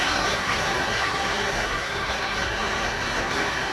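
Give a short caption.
Electric motor and propeller of a Tek Sumo flying wing in flight, picked up by its onboard camera.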